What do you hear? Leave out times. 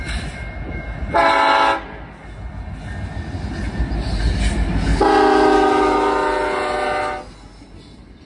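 Air horn of a CN SD70M-2 diesel locomotive: a short blast.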